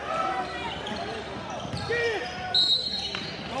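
Sneakers squeaking on a hardwood basketball court during play, short squeaks one after another, with a basketball being dribbled and voices from the bench and crowd in a large gym.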